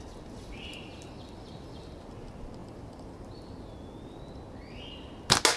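Old tube-band slingshot fired: one sharp, doubled crack about five seconds in as the rubber tubes are released. Before it, birds chirp and whistle in the woods.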